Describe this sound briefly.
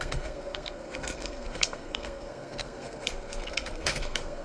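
Typing on a computer keyboard: quick, irregular runs of key clicks with a few heavier strikes, over a faint steady hum.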